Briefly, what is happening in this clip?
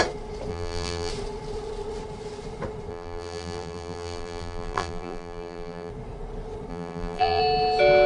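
Inside a moving express train: steady running noise with a steady hum and two sharp clicks.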